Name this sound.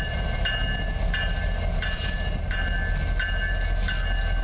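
freight train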